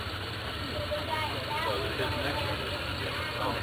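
Indistinct talk of people in the background over a steady low hum.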